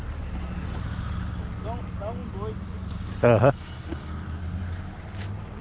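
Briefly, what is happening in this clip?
Motorcycle engine idling steadily.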